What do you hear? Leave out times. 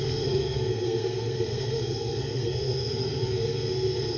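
Electric motors and propellers of a DIY octocopter in steady flight, heard from a camera mounted on its frame: an even buzzing hum with a thin high whine above it.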